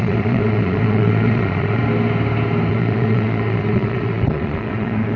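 Rear-loading garbage truck's diesel engine running at a steady low drone as the truck moves slowly off down the street, easing a little. A single sharp knock about four seconds in.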